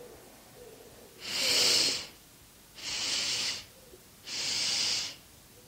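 A person breathing in with three short sipped in-breaths, about a second and a half apart, then starting a long, slow exhale about five and a half seconds in: a yogic sipping-breath exercise.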